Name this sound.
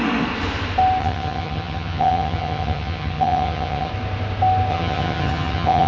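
diesel engine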